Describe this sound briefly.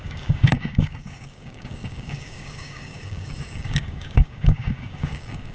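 A few sharp knocks as a spinning rod and reel are handled.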